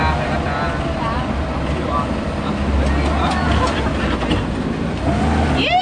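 Tour vehicle's engine running with a steady low rumble as it drives along a dirt track, heard from on board, with faint voices over it.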